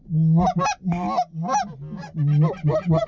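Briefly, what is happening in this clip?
Canada goose calls blown hard and fast by several callers.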